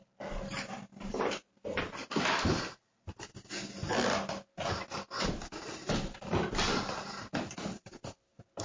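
Footsteps climbing a carpeted wooden staircase: a run of uneven thuds and scuffs, one or two a second, with short gaps between.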